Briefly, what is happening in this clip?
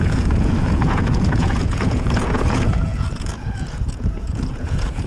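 Wind rushing over the microphone as an enduro mountain bike descends a rocky trail at speed, with tyres crunching over loose stones and the bike rattling and clattering over bumps.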